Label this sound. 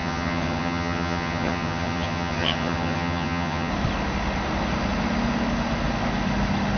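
background noise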